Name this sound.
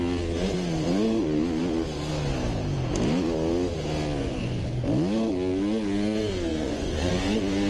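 dirt bike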